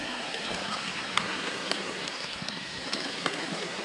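Steady rain falling, an even patter with individual drops ticking now and then.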